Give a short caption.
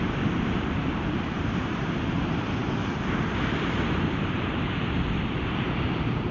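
Rough surf breaking and wind buffeting the microphone: a steady, loud rush of noise that swells and eases a little.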